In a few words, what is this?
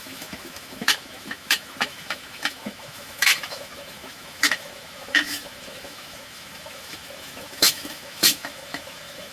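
knocking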